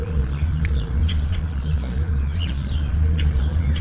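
Wild birds chirping in the background, short calls scattered throughout. A faint low note repeats several times beneath them, over a steady low rumble.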